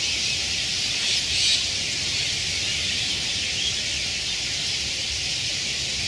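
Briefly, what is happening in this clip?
Many birds calling together in a dense, steady high-pitched chorus.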